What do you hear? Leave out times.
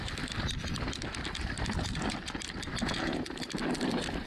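Mountain bike rattling over a rough, rocky, leaf-covered trail on a descent: tyres crunching over stones and dry leaves, with a constant clatter of knocks and rattles from the bike.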